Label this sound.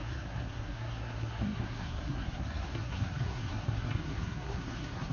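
engine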